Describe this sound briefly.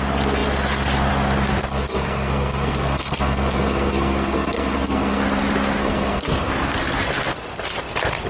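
Old duct tape being peeled and torn off the plastic power-cord hatch door of an RV, in crackling rips and scrapes with a few sharp clicks.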